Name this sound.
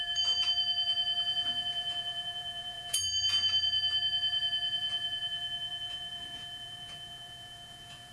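bell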